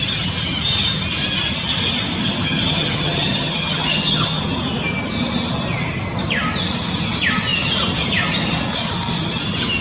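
High, thin animal calls, each sweeping quickly down in pitch, repeated about once a second from about three and a half seconds in, over a steady high hiss and low rumble of outdoor background.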